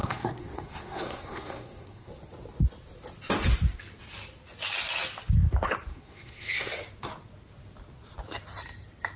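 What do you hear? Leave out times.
Hands handling and opening small plastic pineapple-shaped containers of clay: irregular rustles and scrapes with a few sharp clicks, and clay squeezed out of a container into a tray of slime.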